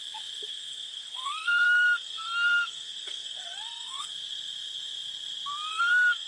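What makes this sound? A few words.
monkey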